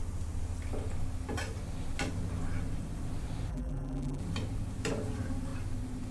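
Batter-coated meatballs deep-frying in palm oil, a steady sizzle, while a metal slotted skimmer stirs through the oil and knocks sharply against the pan about five times.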